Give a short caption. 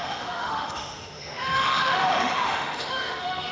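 A basketball being dribbled on a hardwood gym court, mixed with players' and coaches' voices calling out during live play.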